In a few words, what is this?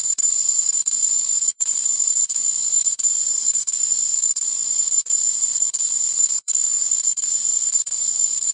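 electronic tone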